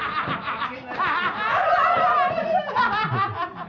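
A group of men laughing hard together, in several bursts that fade toward the end.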